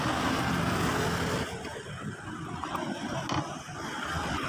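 Engine rumble of a passing motor vehicle, loudest over the first couple of seconds and then fading. About three and a half seconds in there is one sharp click, as a metal screwdriver is set down on the wooden bench.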